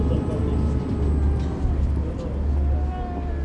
Národní Praha, Česká republika - Hlava
Ambience of the little square behind the new bussine center Quadro with kinetic huge sculpture by David Černý.
Charvátova, Praha-Praha, Czech Republic, 19 November 2014